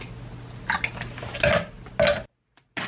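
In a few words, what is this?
blender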